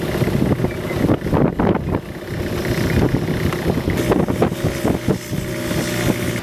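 Long-tail boat's engine running steadily under way, with a few irregular sharp knocks over it; the engine's steady note drops away about six and a half seconds in.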